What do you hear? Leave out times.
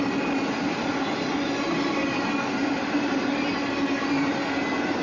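Double-stack container train cars rolling past steadily, steel wheels on rail, with steady ringing tones over the rumble.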